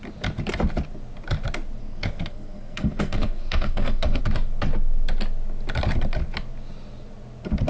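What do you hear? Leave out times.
Computer keyboard being typed on in quick, irregular runs of keystrokes with short pauses between.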